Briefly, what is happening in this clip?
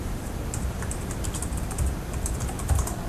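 Computer keyboard typing.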